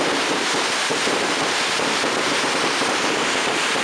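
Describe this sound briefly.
Fireworks.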